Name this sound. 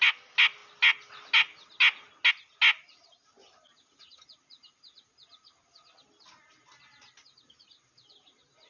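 bulbul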